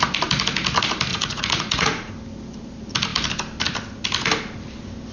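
Typing on a computer keyboard: a fast run of keystrokes for about two seconds, then a pause and two short bursts of a few keys each.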